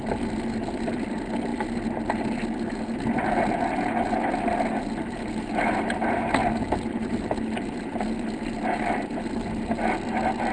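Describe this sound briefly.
A bicycle rolling along a wooden boardwalk: a steady rushing noise.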